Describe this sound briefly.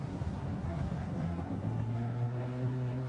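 Modified Japanese performance cars' engines and exhausts running loudly as they drive past one after another, first a Nissan S14 Silvia.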